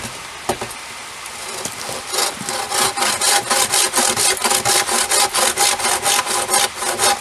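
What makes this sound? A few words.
bow saw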